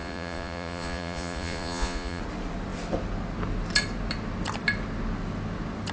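Vegetables boiling in a stainless steel pot on a gas stove, a steady soft bubbling, with a few light metallic clinks of a spoon about four seconds in and again near the end.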